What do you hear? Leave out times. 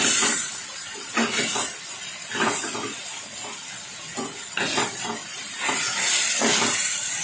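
Pan of fried fish, tomatoes and onions sizzling in oil, with frequent clinks and scrapes of a metal spoon and wooden spatula against the stainless-steel pan as the sauce is spooned over the fish.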